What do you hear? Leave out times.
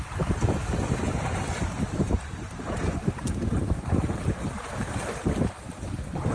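Wind buffeting the microphone over water sloshing against a small boat's hull.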